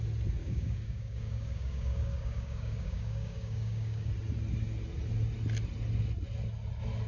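Sony a7 III shutter firing once, a short click about three-quarters of the way through, over a steady low rumble of background noise.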